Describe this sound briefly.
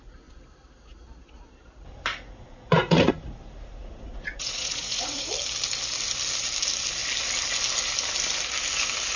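Rice paper dumplings frying in oil in a pan.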